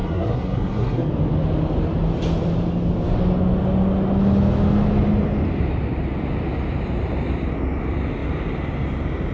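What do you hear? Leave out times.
Heavy truck passing on a highway.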